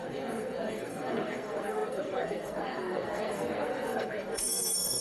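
A roomful of people chatting, then about two-thirds of the way in a handheld chime wand is struck and rings with several high, bright tones that slowly fade. It is a classroom attention signal, the cue to stop talking.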